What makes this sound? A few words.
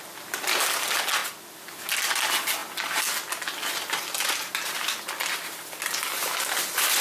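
paper wrapping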